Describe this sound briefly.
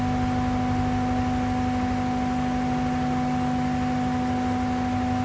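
Steady electrical hum: a constant low tone with fainter higher tones above it over light hiss, unchanging throughout, on the soundtrack of a silent film.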